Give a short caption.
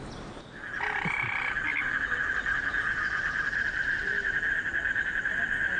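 Horses whinnying: a series of loud, wavering neighs.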